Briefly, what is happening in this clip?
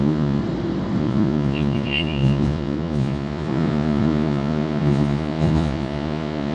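Steady road noise inside a moving car's cabin: a low rumble of tyres and engine.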